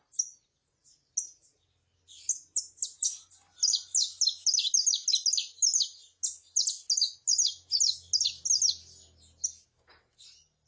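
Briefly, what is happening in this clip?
Saffron finches.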